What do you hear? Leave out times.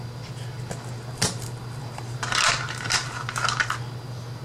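Small cut wooden dowel pieces being handled and fitted into holes in a cardboard base: scattered light clicks and taps.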